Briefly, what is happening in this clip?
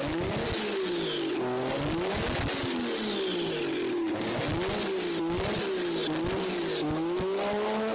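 Toyota 1JZ twin-turbo straight-six engine idling steadily.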